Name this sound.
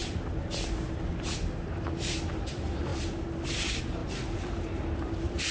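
footsteps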